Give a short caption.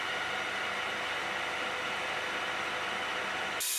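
Metal lathe starting up and running steadily with several steady tones while taking a final light turning cut on a workpiece.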